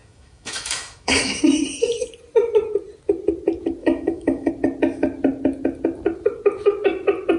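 African grey parrot knocking at a door in a fast, even run of short knocks, about five a second, starting about three seconds in. A short pitched call comes about one and a half seconds in.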